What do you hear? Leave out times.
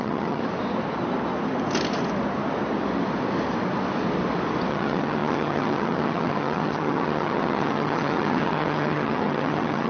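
Steady noise of riding, picked up by an action camera mounted on a moving bicycle crossing paving.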